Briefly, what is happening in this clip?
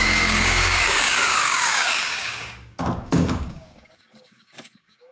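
Corded Bosch jigsaw cutting a wooden board.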